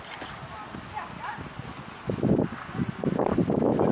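Horse sounds: quiet at first, then a run of short, loud, irregular bursts from a little past halfway.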